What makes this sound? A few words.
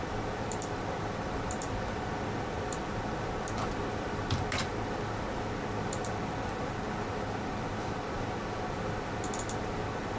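computer mouse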